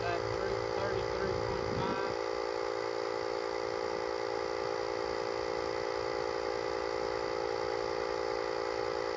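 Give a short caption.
The air compressor built into a JFEGWO 6000A jump starter, running steadily with a constant motor hum as it inflates a car tire toward a set 33.5 psi.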